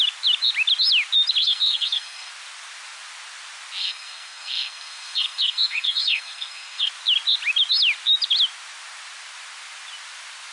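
Snow bunting singing: three short, rapid phrases of clear high notes with quick downward slurs, the second and third close together.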